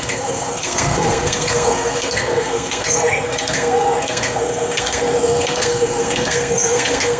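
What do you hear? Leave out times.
Chin chin dough cutting machine running: a steady motor hum with regular, rapid clicking from the cutting mechanism, and a faint high whine.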